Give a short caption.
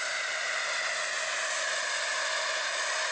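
Small gas turbine of a large-scale RC Bell 412 model helicopter running in flight. It gives a steady, high-pitched turbine whine, and the sound swells and shifts in pitch colour as the helicopter moves around.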